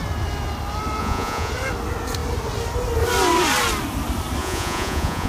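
Racing quadcopter's four brushless motors (Emax RS2205 2300kv) and propellers whining in flight, the buzzing tones gliding up and down in pitch with throttle and swelling loudest about three and a half seconds in as it comes closer.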